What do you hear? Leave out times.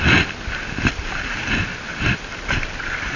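Stand-up paddleboarding on the sea: water splashing and lapping at the board and paddle, with irregular knocks and splashes from the paddle strokes over a steady rush of water and light wind.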